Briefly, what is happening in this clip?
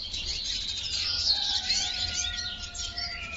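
Many small songbirds chirping and twittering continuously.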